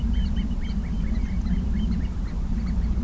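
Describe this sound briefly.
A flock of waterbirds calling across the estuary.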